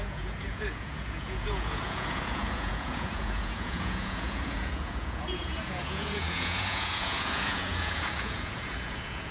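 Street traffic: a steady low rumble of cars and engines with road noise, and a louder rush of noise around six and a half seconds in.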